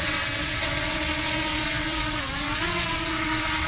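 DJI Mini 2 drone's propellers whining steadily as it lifts off and flies, the pitch dipping briefly about two and a half seconds in and then coming back up.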